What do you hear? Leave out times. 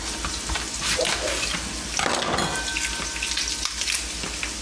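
Onions frying in a pan, a steady sizzle, under irregular sharp cracks and knocks as a kitchen knife cuts through a lobster's shell on a cutting board and the shell is broken apart by hand.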